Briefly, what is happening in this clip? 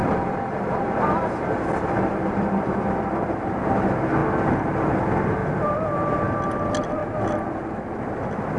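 Steady engine and road noise heard inside the cab of a truck cruising at highway speed, with a few light clicks or rattles scattered through it.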